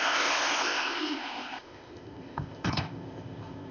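Handheld plunge router running and cutting a mortise in an oak leg through a mortising jig, a steady high whine with hiss. It stops abruptly a little under two seconds in, followed by a few wooden knocks and clatters as the jig is handled.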